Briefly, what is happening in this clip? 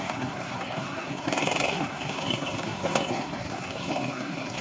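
Sonalika DI 35 tractor's diesel engine running steadily as the tractor works through soft field soil.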